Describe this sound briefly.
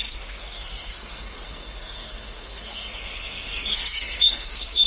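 Songbirds singing.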